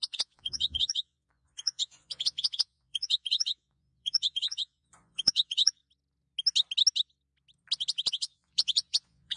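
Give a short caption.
European goldfinch twittering: quick, high chirps and trills in short phrases, one after another with brief pauses between them.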